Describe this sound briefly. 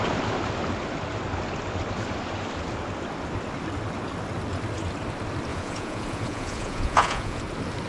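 Steady outdoor rushing noise.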